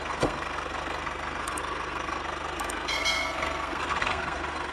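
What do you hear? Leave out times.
Small electric motor and gear drive of a homemade model tractor running steadily.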